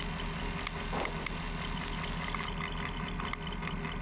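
Diamond Katana DV20's Rotax 912 flat-four engine running steadily at low taxi power, heard inside the cockpit, with a few light clicks.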